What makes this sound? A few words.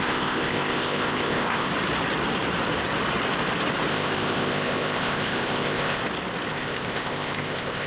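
aircraft engine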